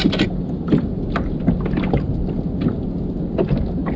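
Scattered short clicks and knocks of a hook being worked out of a fish on a kayak, over a steady low rush of wind and water.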